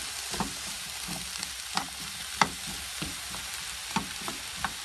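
Eggplant chunks frying in oil in a pan over medium heat: a steady sizzle with a few sharp clicks and pops as the pieces are stirred.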